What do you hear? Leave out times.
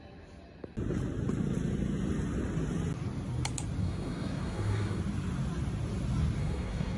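A quiet indoor hush.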